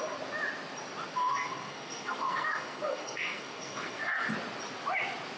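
Baby macaques giving a string of short, high squeaky calls while they play in the branches, the loudest about four seconds in and again near the end.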